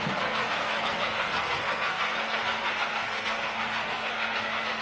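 Rear coaches of a passing steam-hauled train rolling away on the rails: steady wheel and rail noise, slowly fading.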